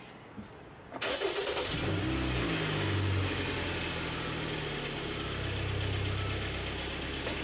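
Hyundai Santa Fe engine being started: the starter cranks for under a second, beginning about a second in. The engine catches, flares up in revs and settles into a steady idle.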